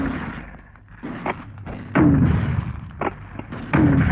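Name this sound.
gunfire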